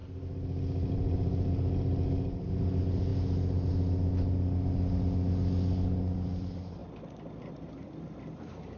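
Fishing boat's engine running at a steady speed, a loud even drone that drops to a lower, rougher level about six and a half seconds in.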